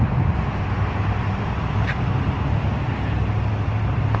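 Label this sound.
traffic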